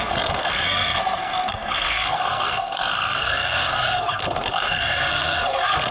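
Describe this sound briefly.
Onboard sound of a Team Associated B5M 2WD electric RC buggy racing: its electric motor and gears whine, rising and falling in pitch with the throttle, over steady tyre and drivetrain noise. Several sharp knocks are heard along the way.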